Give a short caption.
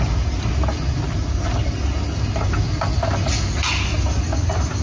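Spatula scraping and clicking against a frying pan as meatballs and vegetables are stirred in sauce.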